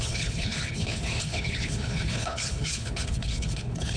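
A utensil stirring raspberry coulis in a stainless steel saucepan on a gas burner, with repeated short scrapes and light clinks against the pan and a faint sizzle, over a steady low rumble. The coulis, set too thick as it cooled, is being reheated with a little water to melt it back.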